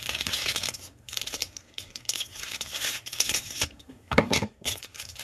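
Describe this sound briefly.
Plastic wrapper of a 1988 Topps baseball-card rack pack crinkling and tearing as it is opened by hand, in irregular spells with short pauses. There is an occasional knock against the table.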